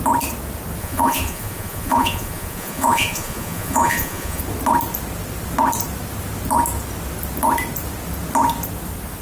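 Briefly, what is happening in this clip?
Tap dripping.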